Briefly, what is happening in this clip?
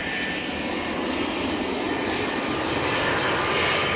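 Jet aircraft engines whining on a runway as the plane takes off, with several high whining tones sliding slowly down in pitch.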